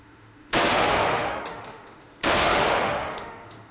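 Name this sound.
pistol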